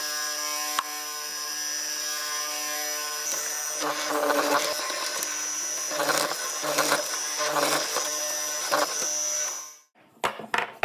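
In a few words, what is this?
mortiser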